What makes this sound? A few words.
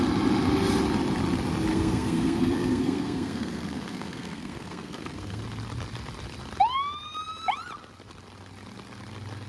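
fire engine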